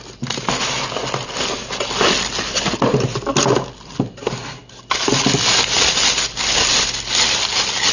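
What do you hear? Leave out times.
Cardboard box flaps and a clear plastic bag being handled, with rustling, crinkling and small clicks, in several spells with short pauses, as an electric bilge pump is unpacked from its box and plastic wrapping.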